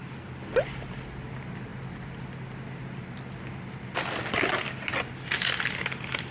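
Electric kettle heating water with a steady low hum, with a single knock about half a second in. In the middle and near the end comes crackly rustling as a tea box and a wrapped tea sachet are handled.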